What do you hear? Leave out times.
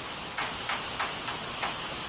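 Chalk writing on a blackboard: a string of light, irregularly spaced clicks as the chalk strikes the board with each stroke of the letters.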